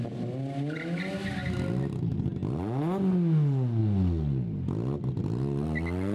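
Small rally hatchback's engine revving hard, its pitch climbing and dropping again and again, with short bursts of tyre squeal as the car slides.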